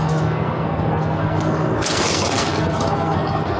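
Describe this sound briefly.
Gotyger Sport electric mountain bike rattling and clattering as it rolls down a rough trail with no motor assist, its battery removed. A steady rushing noise runs underneath.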